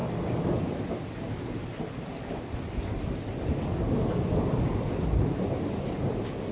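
Thunder rumbling over steady rain. The rumble builds through the middle, with a short, heavier low boom a little before five and a half seconds in.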